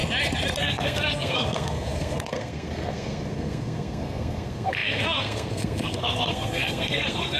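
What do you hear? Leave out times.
Baseball fielding practice in an open ballpark.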